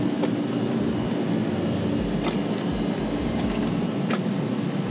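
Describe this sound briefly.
A steady mechanical drone with a faint hum, and wind buffeting the microphone now and then.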